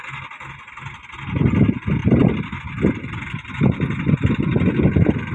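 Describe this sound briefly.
An ACE 14XW pick-and-carry crane's engine runs steadily while the crane lifts a heavy load.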